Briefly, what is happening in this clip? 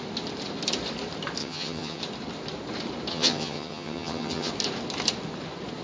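Hail and rain coming down hard on a wooden deck and against the window glass: a steady hiss with scattered sharp ticks from hailstones striking, a few of them louder.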